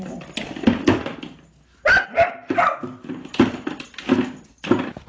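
A dog barking repeatedly in short, loud, irregular bursts, the loudest about halfway through, while it plays with a small motorised rolling toy.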